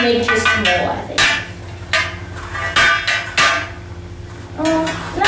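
Metal pinball machine legs clanking as they are handled and knocked together: four sharp knocks, each with a short ring, about a second apart in the middle.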